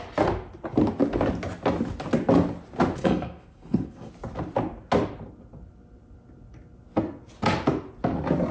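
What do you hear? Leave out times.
Box cutter stabbing into and pulling through the stiff plastic wall of a recycling bin, giving a quick irregular run of knocks and cracks.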